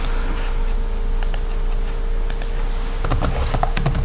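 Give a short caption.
Typing on a computer keyboard: clusters of quick keystrokes with short pauses between them, over a faint steady hum.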